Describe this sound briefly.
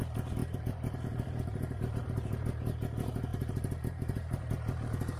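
Snowmobile engine idling steadily.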